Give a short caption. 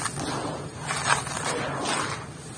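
Hands raking and stirring dry, coarse crumbled block grit in a large basin: a gritty rustling and scraping that swells and fades with each stroke.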